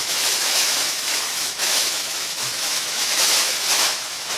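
Clear plastic packaging crinkling and rustling continuously as it is handled and a baby outfit is pulled out of it.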